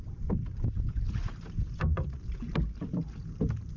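Wind rumbling on the microphone and water moving around a small wooden outrigger boat. Over it comes a string of short knocks and splashes as the gillnet is hauled over the side.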